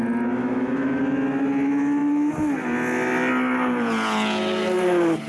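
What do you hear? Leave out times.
Nissan 300ZX Z32's twin-turbo V6, running water-methanol injection without intercoolers, accelerating hard down a straight.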